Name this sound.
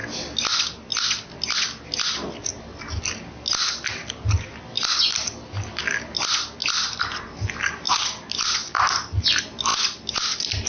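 scissors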